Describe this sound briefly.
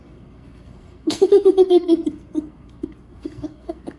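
A young girl laughing.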